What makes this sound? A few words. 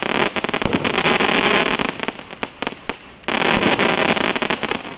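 fireworks cake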